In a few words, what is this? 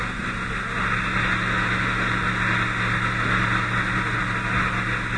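machine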